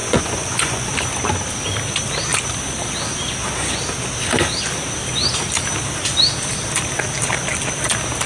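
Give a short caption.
Close mouth and hand sounds of eating roast chicken with the fingers: scattered sharp clicks and smacks of chewing and pulling at the meat.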